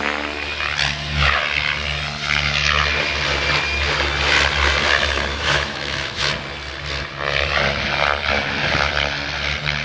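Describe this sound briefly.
Electric RC helicopter, a Gaui X7 Formula with a Kontronik Pyro 750 brushless motor and 685 mm SpinBlades rotor blades, flying aerobatics: the rotor chop and motor whine rise and fall in pitch as it moves.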